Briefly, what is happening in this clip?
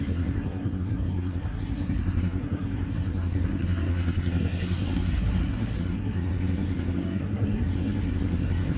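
EMD GP38-3 diesel locomotive, with a 16-cylinder EMD 645 two-stroke engine, approaching slowly; its engine rumbles steadily and grows gradually louder as it nears.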